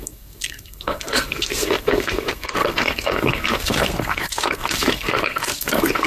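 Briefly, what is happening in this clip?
Close-miked chewing and slurping of Jjapaghetti black bean instant noodles.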